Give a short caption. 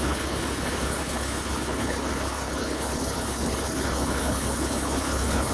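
Wood-Mizer LX150 portable band sawmill running steadily, its engine driving the band blade as the saw head moves along the log.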